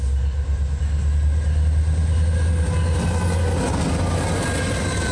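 Norfolk Southern diesel locomotive passing close by at the head of an intermodal train, with a heavy low engine rumble. From about three seconds in, steel wheels on the rail and a faint high squeal take over as the cars follow.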